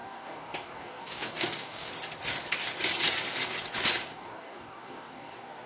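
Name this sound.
handling noise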